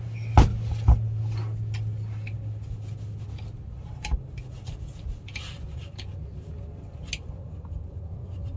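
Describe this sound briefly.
Scattered clicks, knocks and rubbing as parts of a Wolverine MTW airsoft rifle's lower receiver and pistol grip are handled and fitted together.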